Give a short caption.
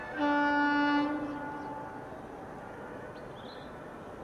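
Indian Railways locomotive horn.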